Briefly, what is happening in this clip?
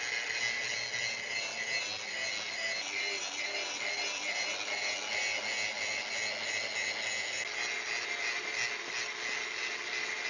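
Electric angle grinder running under load with an abrasive disc pressed into a steel leaf-spring axe blank: a steady high whine over a harsh grinding hiss.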